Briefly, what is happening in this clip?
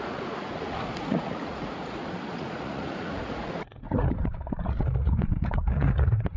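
Shallow river water flowing and rippling over stones in a steady rush.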